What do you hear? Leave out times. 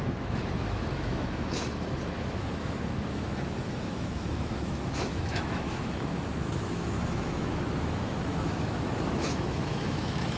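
Matador ME210LC-1 excavator's diesel engine and hydraulics running steadily as it digs soil out of a trench, with a few sharp knocks scattered through.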